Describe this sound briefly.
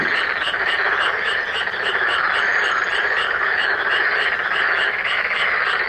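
A dense chorus of many frogs croaking at once from a pond: a steady wall of calls.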